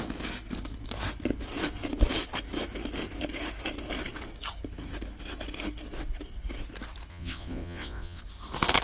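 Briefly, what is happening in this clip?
Thick freezer frost crunching as a spoon scrapes and digs into it and chunks are broken off by hand, in irregular bursts with quieter gaps.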